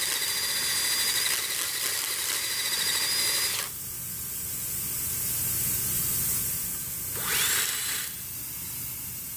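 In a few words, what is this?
power tool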